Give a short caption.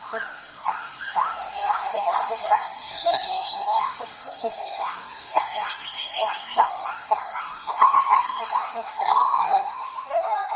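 Tropical rainforest wildlife chorus: many birds calling over one another in short sweeping notes, above steady rapid pulsing trills.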